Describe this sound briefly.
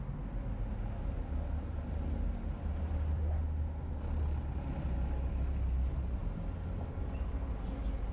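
City bus diesel engine running with a low drone as the bus pulls away and turns past.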